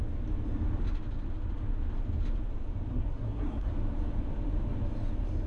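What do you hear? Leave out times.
Steady in-cab drone of a 2016 Mercedes-Benz Sprinter 519 CDI minibus cruising at motorway speed: its 3.0-litre V6 diesel running under a constant load, mixed with tyre and wind roar.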